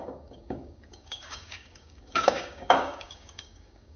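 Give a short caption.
Irregular metallic clinks and knocks as a Briggs & Stratton mower engine's cylinder head is handled and seated onto the block over a new head gasket.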